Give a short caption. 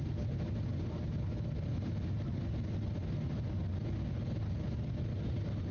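Steady, deep cabin roar inside a Boeing 777-300ER descending on approach: the rush of airflow and the drone of its GE90-115B turbofan engines, heard from a seat near the wing.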